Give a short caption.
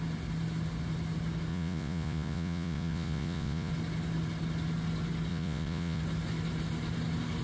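John Deere T560i combine harvester and a John Deere tractor running together as the combine cuts wheat and unloads grain into the tractor's trailer: a steady engine drone with a strong low hum.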